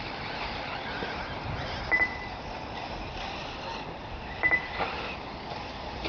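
Two short, ringing double clinks about two and a half seconds apart, over a steady background hiss.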